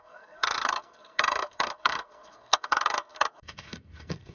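Screwdriver prying an axle seal out of a pickup's rear axle tube: short bursts of metal scraping and clicking, several in the first two seconds, then a run of quicker ticks.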